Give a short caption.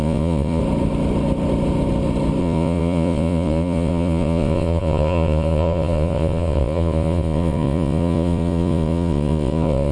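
Cruiser motorcycle engine running steadily while riding on the highway, with a low rumbling noise underneath.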